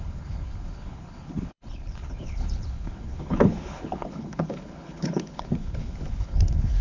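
Hollow knocks and scrapes from a plastic sit-on-top kayak and its gear as it is launched off a gravel shore, over a low wind rumble on the microphone. The sound drops out for a moment about two seconds in.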